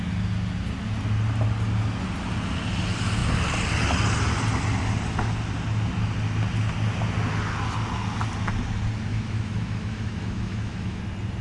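Riding lawn mower engines running with a steady low drone, while a rushing sound swells and fades twice, around a third of the way in and again about two-thirds in.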